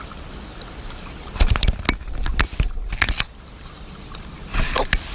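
A steady low rumble of wind on the microphone, broken by four short clusters of sharp knocks and clicks, the first coming about one and a half seconds in and the last near the end.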